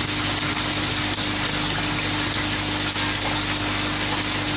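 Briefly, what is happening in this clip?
Water jetting from an inlet pipe into a koi holding tank, with a steady rushing and splashing at the surface.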